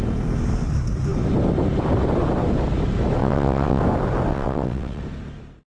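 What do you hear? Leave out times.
Bajaj Pulsar NS200 single-cylinder engine running under way, mixed with wind rushing over the microphone while riding.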